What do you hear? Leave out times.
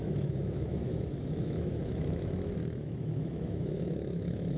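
Small-displacement minibike engine running hard through a race lap, its pitch rising and falling as the throttle opens and closes, with the engines of other minibikes running close by.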